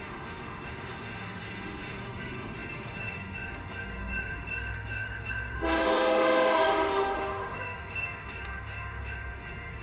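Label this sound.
train horn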